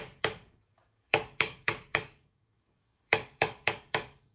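Hammer tapping a wooden drift against a rifle's rear sight, driving the sight sideways into its barrel dovetail. Sharp taps in quick runs of two, then four, then five, about four a second, with short pauses between.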